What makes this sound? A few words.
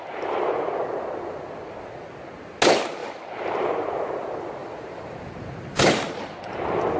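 gunshot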